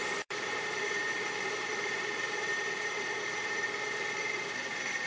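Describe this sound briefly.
Metal lathe taking a facing cut across a spinning cast aluminium blank: a steady machine whine with the hiss of the tool cutting.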